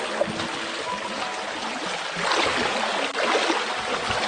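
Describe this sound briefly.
Shallow stony stream running and splashing, with the water sloshing as someone wades through it.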